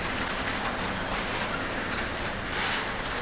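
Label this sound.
train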